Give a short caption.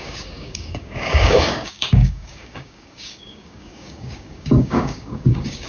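Yeast dough being torn into small pieces by hand and handled on a kitchen scale: faint, scattered soft tearing and tapping sounds.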